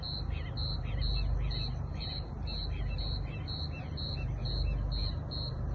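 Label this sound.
cricket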